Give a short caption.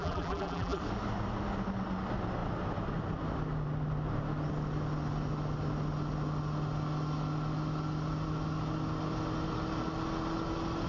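Toyota MR2 SW20's turbocharged four-cylinder engine with a Garrett 3582 turbo, heard from inside the cabin while racing. The engine note holds high.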